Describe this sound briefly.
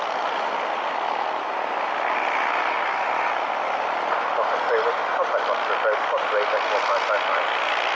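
Steady noise of a light propeller aircraft's engine running on the airfield.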